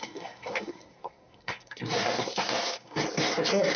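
Plastic packaging being handled, with rustling and crinkling in two stretches: one about two seconds in and another near the end.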